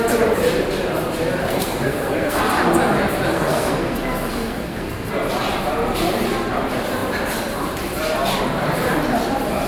VTartsalon, Taipei - Exhibition Opening
Exhibition Opening, Sony PCM D50 + Soundman OKM II